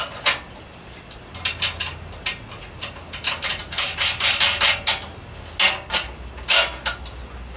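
Light metal clinks and taps of steel sewing-machine stand parts and hardware being handled and fitted during assembly, with two sharper knocks partway through and a quick run of clicks near the end.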